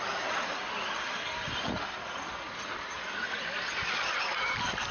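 Electric 4WD RC buggies racing on a dirt track, motors whining and rising and falling in pitch, with a couple of low thumps.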